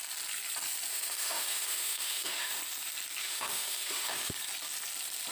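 Sliced onion, carrot and bell peppers sizzling in hot oil in a metal kadhai while being stir-fried with a slotted metal spatula, which scrapes and clacks against the pan. Two sharp knocks of the spatula on the pan come near the end.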